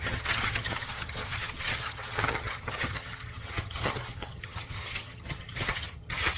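Plastic mailer package crinkling and rustling in irregular crackles as it is handled and opened by hand.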